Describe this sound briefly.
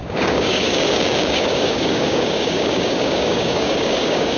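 Wind rushing over the microphone of a moving motorcycle, with the motorcycle's engine running underneath.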